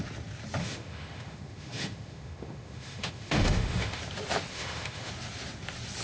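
A door shutting with a single dull thump a little past halfway, against a quiet room with a few faint knocks and footfalls.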